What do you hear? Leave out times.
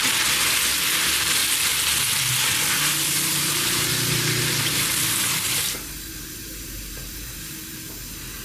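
Chicken and tomatoes frying in ghee, sizzling loudly as they are stirred together.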